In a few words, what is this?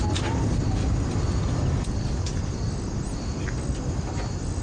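insect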